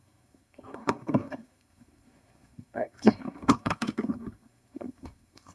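A small plastic container being handled and tapped as loose diaper fluff is pulled apart and shaken out of it: two bursts of rustling, clicks and knocks, the first about a second in and a longer one from about three to four and a half seconds in.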